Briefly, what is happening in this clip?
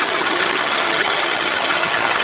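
Steady rushing of flowing stream water, an even hiss with no clear rhythm or breaks.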